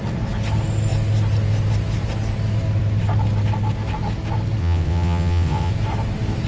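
Cloth rag rubbing and scratching over a motorcycle drum-brake backing plate as it is wiped clean of brake dust, over a steady low hum.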